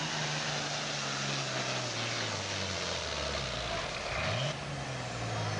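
Heavy super stock diesel pulling tractor's engine running hard under load, its pitch falling in steps about halfway through as the engine slows near the end of the pull, then a short rev and steady running at lower revs.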